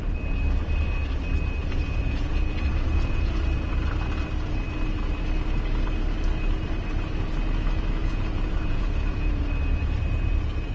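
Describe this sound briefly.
Volvo truck engine running, heard from inside the cab: a steady low rumble with a faint high whine.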